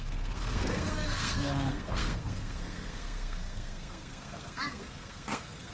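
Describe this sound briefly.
A small hatchback's engine idling steadily, a low rumble under the whole stretch.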